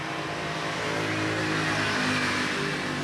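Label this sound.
vehicle engine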